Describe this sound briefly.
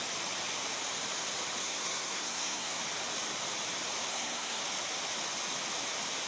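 A tall waterfall plunging down a cliff, heard from the top of the drop: a steady rushing hiss of falling water with little low rumble.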